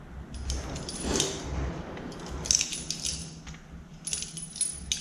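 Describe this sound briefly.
A thin metal pick scraping and clicking against a chainsaw's plastic housing while debris is picked out of it, in irregular short bursts with a few quiet pauses.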